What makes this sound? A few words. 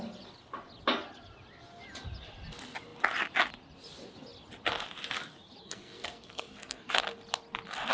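knocks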